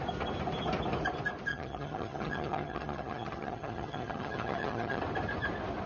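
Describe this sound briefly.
Komatsu D375A crawler bulldozer's diesel engine running under load as the machine moves and turns.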